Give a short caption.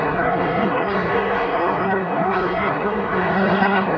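Several church bells ringing together in a full peal.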